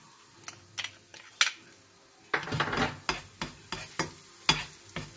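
Garlic frying in hot oil in a pan, stirred with a utensil that knocks and scrapes against the pan about two to three times a second. The sizzle grows louder about two and a half seconds in.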